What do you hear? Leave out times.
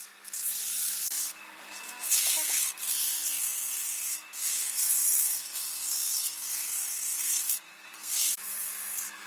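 Sandpaper rubbing against a wooden vase blank spinning on a small wood lathe, with a steady hum from the lathe beneath.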